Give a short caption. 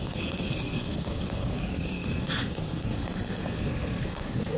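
Campfire crackling in irregular sharp clicks over a steady high insect trill.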